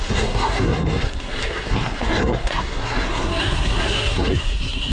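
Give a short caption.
Wind buffeting the microphone on a cyclocross bike ridden fast over bumpy grass. Many short knocks and rattles come from the bike hitting the rough ground, and a faint high-pitched tone comes and goes several times.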